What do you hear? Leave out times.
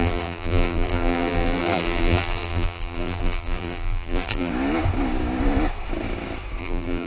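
Two-stroke hard-enduro dirt bike engine heard from the rider's helmet, revving up and down in quick blips over and over as it picks its way over rocks, with stones and the bike clattering underneath.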